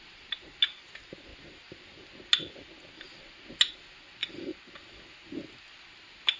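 A wooden rolling pin rolling out stuffed naan dough, giving scattered sharp clicks and knocks at irregular intervals, with two soft dull thumps near the middle.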